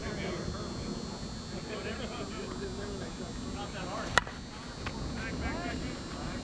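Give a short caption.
Scattered, faint players' voices and calls across the field.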